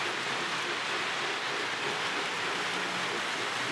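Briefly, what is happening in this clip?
Steady rolling rumble of a Lionel electric toy train running around its layout on metal track, an even hiss-like noise with no breaks.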